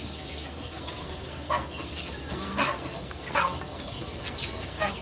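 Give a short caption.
A flock of young chickens clucking and peeping.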